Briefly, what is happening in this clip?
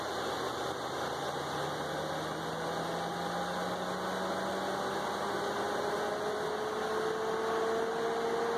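Valmet 603S feller buncher running at close range.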